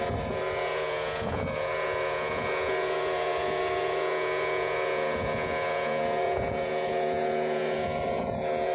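Inboard engine of a wooden fishing boat running steadily at cruising speed, a steady multi-tone drone, over the rush of water along the hull.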